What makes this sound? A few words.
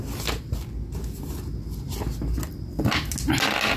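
dice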